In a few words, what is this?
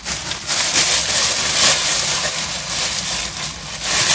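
food wrapper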